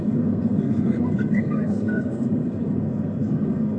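Tram running: a steady low rumble of the ride with indistinct voices in the background, and a few short high chirps about a second in.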